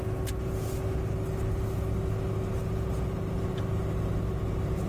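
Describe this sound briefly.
Prinoth snowcat's diesel engine running steadily as the machine drives through snow, heard from inside the cab: a dense low drone with a steady hum over it and a few light clicks now and then.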